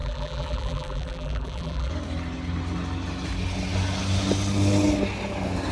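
Street traffic: a car or van driving past on the road, loudest about four seconds in.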